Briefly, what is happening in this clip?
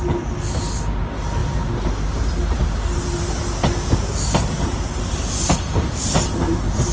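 Class 43 HST diesel train pulling out, its coaches rolling past with wheels clicking over rail joints and pointwork above a steady low rumble.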